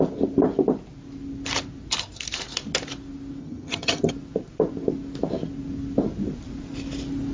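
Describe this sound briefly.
Hands arranging cheese slices on a sandwich in a parchment-lined air fryer basket: scattered light taps, clicks and paper rustles against the basket, over a faint hum that keeps breaking off.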